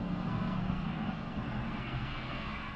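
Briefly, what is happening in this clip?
Steady mechanical noise of an auto repair shop bay.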